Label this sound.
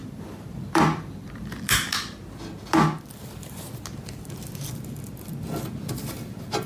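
lighter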